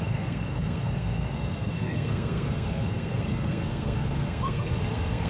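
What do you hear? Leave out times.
Outdoor ambience.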